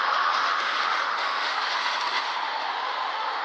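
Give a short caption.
Ryobi 40V cordless brushless electric lawn mower running steadily as it is pushed along, its 20-inch blade cutting damp grass and fallen leaves and blowing them into the rear collection bag. The level dips and rises a little as it goes.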